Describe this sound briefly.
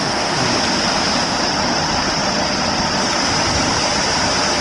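Steady rush of water pouring from an outlet in a stone canal wall into the water below.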